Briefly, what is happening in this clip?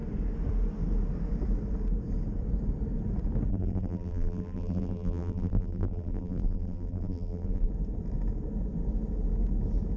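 Steady low rumble of wind buffeting the microphone and road noise from a slow ride along a street, with traffic swelling and fading past a few times.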